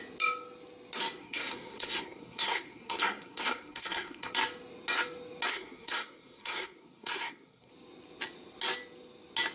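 A spoon stirring onions and liquid in a cast iron potjie pot, knocking and scraping against the pot's sides and bottom in quick, irregular clinks, about two to three a second, with a short lull partway through.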